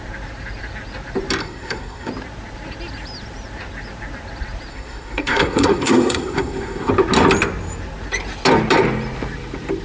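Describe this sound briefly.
Clicks and metal clanking from the twine tensioner and guide of a small square baler as twine is threaded through it by hand.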